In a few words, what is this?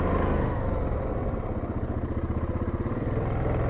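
ATV engine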